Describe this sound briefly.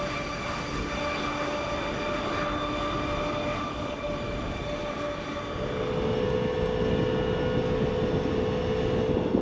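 M1 Abrams tank driving, its AGT1500 gas-turbine engine giving a steady high whine over the rumble and clatter of its tracks.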